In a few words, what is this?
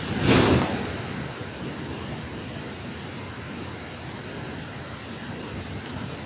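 background noise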